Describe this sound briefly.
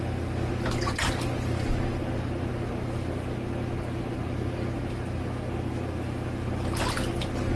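Steady hum of a room air conditioner running, with a few faint clicks.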